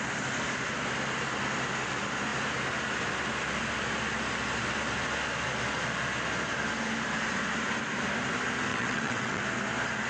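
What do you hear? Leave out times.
Maxxi Bimo 102 SS combine harvester's engine running steadily at idle, an even mechanical drone.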